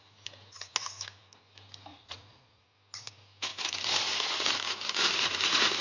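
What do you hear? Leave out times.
A metal fork clinks and scrapes against a ceramic bowl in quick, irregular clicks while a crumbled tofu and egg filling is mixed.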